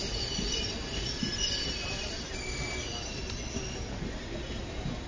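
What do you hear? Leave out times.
Steady running rumble of two Indian Railways passenger trains passing each other on adjacent tracks, heard through an open coach doorway.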